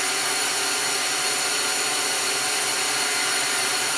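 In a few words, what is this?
hiss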